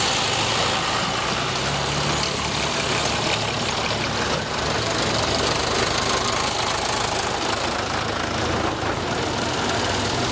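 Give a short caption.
Engines of vintage tractors, among them Ford, John Deere and Massey Ferguson, running as they drive past close by one after another.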